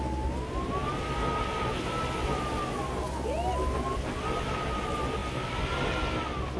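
Blizzard wind blowing hard, with a high, thin howl that slowly wavers up and down in pitch, over the low steady drone of snowmobile engines.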